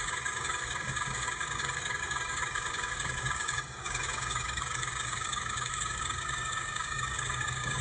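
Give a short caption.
A Digitrax SDXH166D sound decoder's diesel locomotive prime mover sound starting up: after a few faint clicks.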